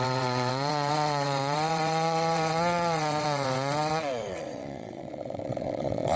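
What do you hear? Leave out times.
Petrol chainsaw cutting through a coconut palm trunk at high revs.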